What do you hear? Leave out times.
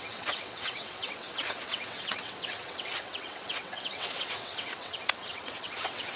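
Insects singing in one steady high note throughout, over a faint outdoor background. Scattered crackles and snaps of dry corn husks and leaves come as ears of corn are broken off and dropped into a bamboo basket.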